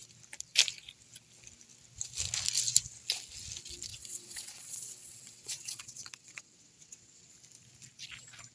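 Footsteps crunching and rustling through dry leaf litter and twigs on a forest floor, irregular crackles with a sharp snap about a second in and a denser stretch of crunching around the third second.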